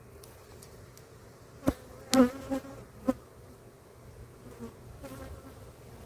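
Italian honey bees buzzing steadily around an opened hive. A few sharp knocks from the wooden hive being handled come a little before halfway, the loudest with a short ringing creak.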